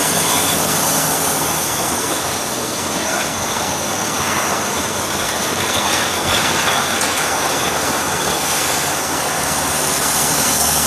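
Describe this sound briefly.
Volvo B6BLE single-deck bus heard from inside the passenger saloon while under way: a steady diesel engine hum with road and tyre noise.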